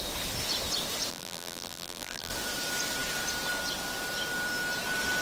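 Outdoor winter ambience: a steady background hiss, with scattered short high bird chirps. About halfway through, a steady high tone starts and holds to the end.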